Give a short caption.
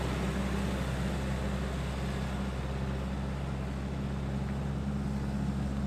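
Nissan Navara 4WD ute driving on a rocky dirt track with a steady engine drone.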